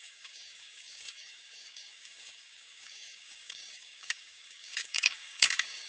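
Winsor & Newton Promarker felt-tip nibs rubbing across paper, a faint steady hiss. A few sharp clicks and scrapes come about four and a half seconds in, the loudest of them near the end, as the marker is handled.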